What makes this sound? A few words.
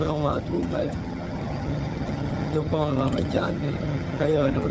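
vehicle engine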